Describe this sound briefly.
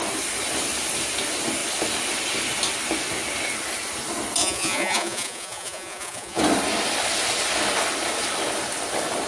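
Luchi deep-frying in hot oil in a wok: a steady sizzle of bubbling oil.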